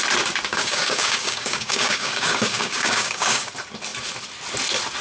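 A book mailer being opened by hand: the packaging crinkles and tears in a run of quick rustles, with two louder rips about three seconds in.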